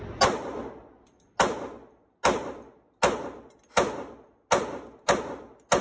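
Glock 29 10mm Auto pistol fired in rapid succession, about nine shots at roughly one every three-quarters of a second, starting almost half a second in. Each loud crack rings on in the indoor range's reverberation.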